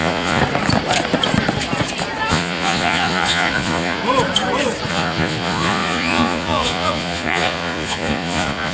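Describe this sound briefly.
Sounds of a basketball game in play: indistinct voices of players and spectators calling out, with the ball bouncing and players' feet running on the court.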